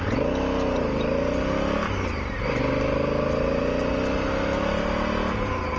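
2017 Honda Africa Twin CRF1000L's parallel-twin engine accelerating away from a stop, pitch climbing through the gears with three upshifts: about half a second in, about two seconds in, and near the end.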